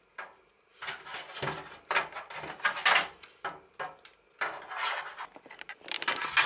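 Hard-drive cables and their plastic connectors being handled and plugged in inside a computer case: irregular clicks, taps and light rattles.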